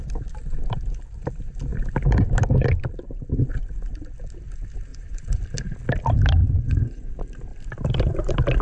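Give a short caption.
Underwater sound through a camera housing.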